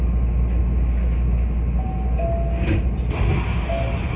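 Hankyu 1300 series electric train standing at a station platform with a steady low hum, a few short high tones about two to four seconds in, and a couple of sharp clicks around three seconds.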